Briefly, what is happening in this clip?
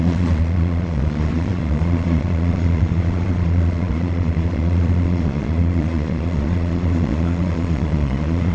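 Passenger train running at speed, heard from inside the carriage: a steady low rumble of wheels on the rails under a constant hiss.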